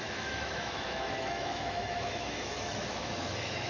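Busy shopping-mall ambience: a steady, even din of indoor crowd and hall noise with no distinct event.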